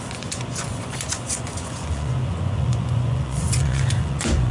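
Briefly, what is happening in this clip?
Trading cards being handled at a table.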